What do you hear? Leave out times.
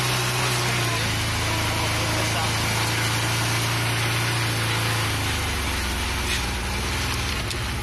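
Engine of an off-road vehicle running as it drives over rough ground.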